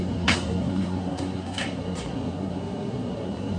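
Steady low hum of a household appliance such as a fan, with a few faint ticks, the clearest just under half a second in.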